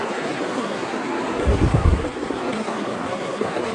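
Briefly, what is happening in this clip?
Freestone stream rushing over rocks in a steady wash, heard close to the water. A few short low thumps come and go.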